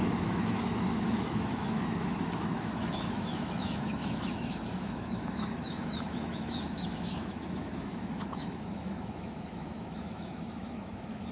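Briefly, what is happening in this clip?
A small open-top 4x4 passes close on a dirt road.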